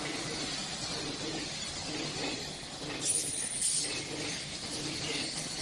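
A container freight train hauled by an electric locomotive is passing close by. Its wheels run steadily on the rails with a loud continuous noise, and there is brief higher-pitched wheel noise about three seconds in.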